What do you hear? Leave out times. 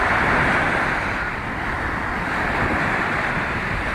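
Small waves breaking and washing up on a sandy shore.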